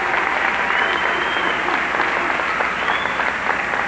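Audience applause, a dense patter of many hands clapping that slowly dies down.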